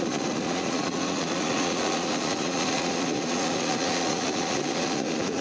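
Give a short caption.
ATV engine running steadily while towing a kayak through snow.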